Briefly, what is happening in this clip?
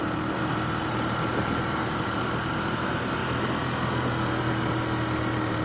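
Ducati Monster's V-twin engine running while riding at road speed, heard from the helmet with wind noise.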